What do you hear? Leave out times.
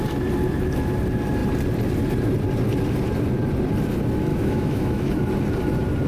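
Cabin noise of a Boeing 787-9 on its landing rollout: a loud, steady low rumble of wheels and engines as the jet decelerates, with a faint whine slowly falling in pitch.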